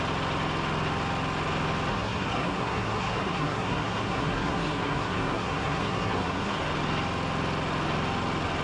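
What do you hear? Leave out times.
Yamaha EF4500iSE generator engine running steadily at an even speed, with no surging or stumbling, its carburetor's emulsion tube and main jet freshly cleaned: the rough running is cured.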